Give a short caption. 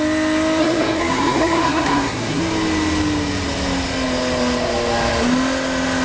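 Ford Capri V6 race car's engine heard from the cockpit at racing speed. The note climbs steadily as the car accelerates and falls back several times as the driver lifts off and changes gear for corners.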